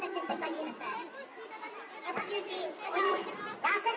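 A group of children chattering and calling out, with speech over them.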